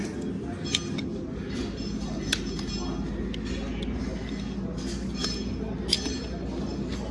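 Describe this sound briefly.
Hoof trimming on a pony's overgrown hoof: sharp clicks and scraping from hoof nippers and a hoof knife.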